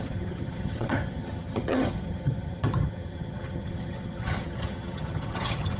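A plastic milk jug being handled, uncapped and poured over a bowl of dry cereal: a scatter of small clicks and knocks, the loudest about one and a half seconds in.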